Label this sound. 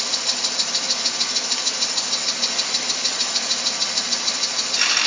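bandsaw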